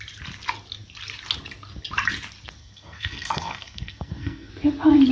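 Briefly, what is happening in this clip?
Water sloshing and splashing in a soapy basin as hands wash a kitten, in short irregular bursts, with a brief word or two of voice.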